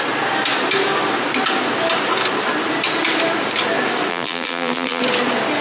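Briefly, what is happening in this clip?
Hand ratchet clicking in irregular bursts, with small metallic clinks, as the crankshaft bearing cap bolts of a Scania 16-litre V8 block are run down by hand.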